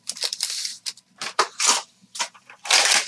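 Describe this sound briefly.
Foil-wrapped trading-card packs and their wrappers crinkling and rustling in irregular bursts as they are opened and handled.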